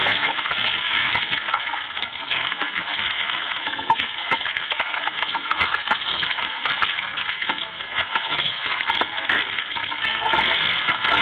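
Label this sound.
water splashing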